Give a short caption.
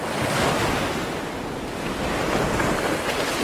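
Ocean surf breaking and washing up a sandy beach, swelling and fading in repeated surges.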